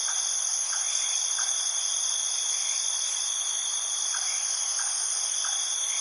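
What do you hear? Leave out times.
Crickets chirping in a dense, steady chorus: a continuous high-pitched trill with faint scattered ticks beneath it.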